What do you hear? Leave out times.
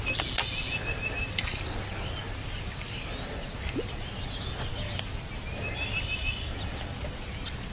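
Birds chirping and trilling over faint outdoor ambience, starting after a moment of silence.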